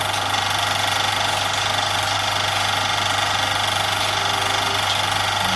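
8mm film projector running film through: a steady motor hum with a fast, even mechanical chatter from the film-advance mechanism.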